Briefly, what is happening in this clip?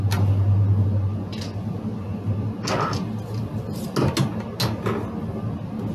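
Scattered light clicks and knocks of dice and chips being handled on a felt craps table, about seven in all.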